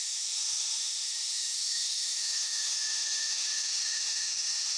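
Electric motors and plastic gears of a motorised Lego Technic model whirring steadily as it drives along, a high, hissing whine with a faint steady tone in it.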